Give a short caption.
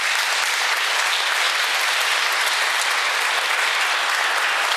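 Congregation applauding.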